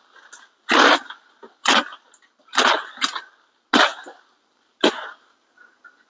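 Woody chopping strokes into a coffee tree's stem, five sharp blows about a second apart, the last near the end.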